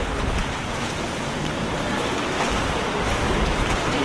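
Wind buffeting the microphone as a steady low rumble, over street traffic noise.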